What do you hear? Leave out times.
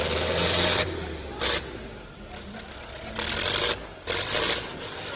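Tractor diesel engines working flat out under heavy pulling load, the nearest a John Deere rearing with its front wheels off the ground. Loud surges of engine noise come and go.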